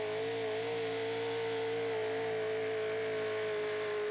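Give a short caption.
A modified pulling tractor's engine running hard as it drags the sled down the track.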